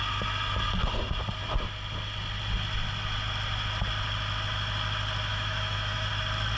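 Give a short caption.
A large engine on a seawall construction site runs steadily.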